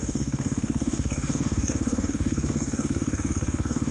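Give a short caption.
Dirt bike engine running under way on a rough trail, the engine note rising and falling with the throttle.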